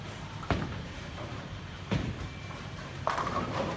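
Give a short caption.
Bowling alley ambience: a steady low rumble of balls rolling and lane machinery.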